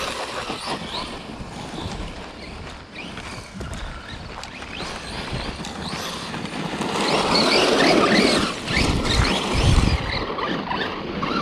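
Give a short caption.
Traxxas Rustler RC truck with a Velineon 3500 kV brushless motor driving over gravel and grass. The motor whine rises and falls with the throttle over a steady noise of tyres on gravel.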